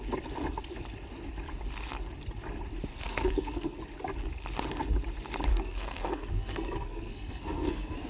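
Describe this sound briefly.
Rough sea water surging and splashing around a kayak in a narrow rocky channel, with wind on the microphone.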